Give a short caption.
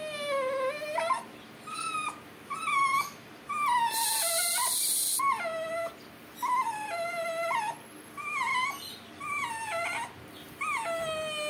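A sedated dog whimpering and crying again and again in high, wavering whines during ear-cropping surgery.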